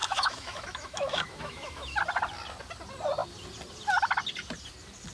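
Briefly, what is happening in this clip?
Farmyard poultry calling: a turkey gobbling in quick rattling runs and chickens clucking, in many short calls.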